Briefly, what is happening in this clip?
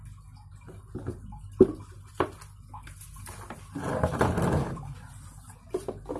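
Handling noise around a potted maidenhair fern: scattered light taps and clicks.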